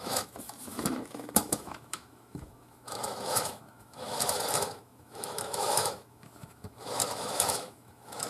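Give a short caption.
Hands handling a plastic model kit's cardboard box.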